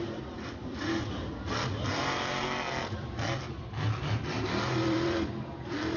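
Monster truck engine revving hard, its pitch climbing and falling again and again.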